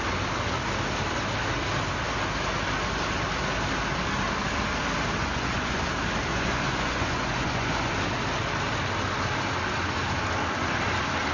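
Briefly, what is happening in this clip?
Rice threshing machine running steadily, a constant mechanical drone as rice stalks are fed into its spinning drum.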